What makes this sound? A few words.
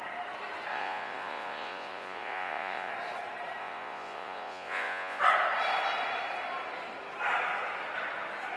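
dog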